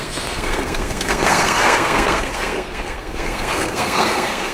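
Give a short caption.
Skis hissing and scraping over packed snow on a groomed run, swelling and fading with each turn.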